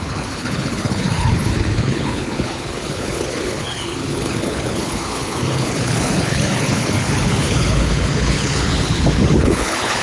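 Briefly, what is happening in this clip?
Street traffic: motor scooters and cars passing close by, engines running.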